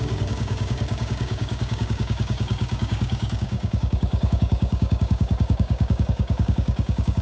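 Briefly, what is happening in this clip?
Royal Enfield Himalayan's single-cylinder engine running through a Red Rooster Vertex slip-on exhaust: idling steadily with an even firing beat.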